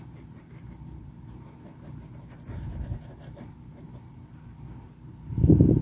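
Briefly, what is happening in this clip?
Black Sharpie pen scratching in quick short strokes on sketch-pad paper, faint.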